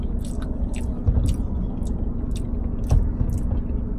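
A person chewing a mouthful of food, with many small wet mouth clicks, over a steady low hum. Two soft low thumps come about a second in and near the end.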